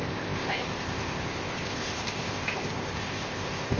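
A steady low hum of background noise, with faint voices now and then.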